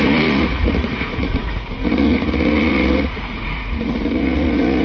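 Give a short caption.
KTM 250 XC two-stroke dirt bike engine under race throttle, its revs climbing and falling again and again with gear changes and on and off the gas, with wind noise and occasional knocks from the rough trail.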